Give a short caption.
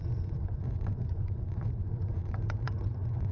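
Wind buffeting an action camera's microphone on a moving road bike: a steady loud low rumble with tyre and road noise, and a few faint clicks.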